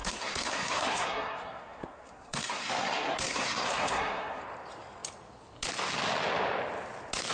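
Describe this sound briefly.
Shotguns firing at flying clay targets.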